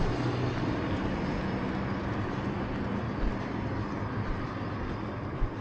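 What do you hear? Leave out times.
A car passing on the road.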